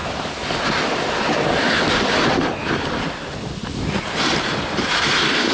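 Snowboard edges scraping over hard-packed snow as the rider carves and side-slips down a steep slope, with wind buffeting the microphone. The scraping hiss swells and fades in surges, loudest about two seconds in and again near the end.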